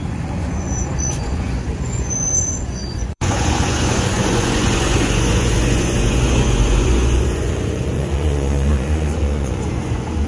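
Vehicle engines running as vehicles pull slowly past: an old GMC pickup truck drives off, then, after a sudden cut about three seconds in, a deeper steady engine rumble rises and fades as a flatbed tow truck and a car go by.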